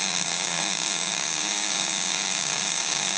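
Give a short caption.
MIG welder laying a weld on a galvanised steel crossmember.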